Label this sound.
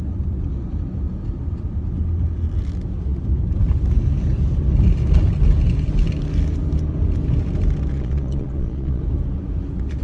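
car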